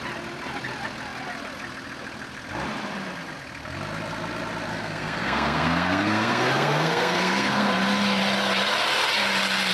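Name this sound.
car engine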